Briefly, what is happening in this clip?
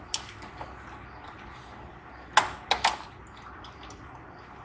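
Light metal clicks and clinks of parts and hand tools being handled on an engine's intake plenum.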